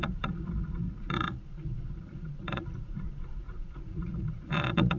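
Twin outboard motors idling in a steady low rumble, with four short bursts of noise at irregular intervals.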